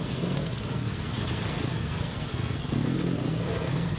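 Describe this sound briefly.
Motorcycle engine running steadily as the bike rides along a rough off-road track.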